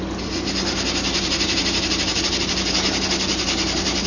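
Steel wool scrubbing a freshly etched copper-clad circuit board, a fast, even scratching that starts about half a second in, as the board is cleaned to expose the copper traces.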